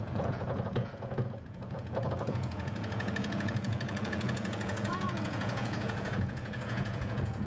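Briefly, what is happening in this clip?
Roller coaster car climbing its lift hill, heard from on board.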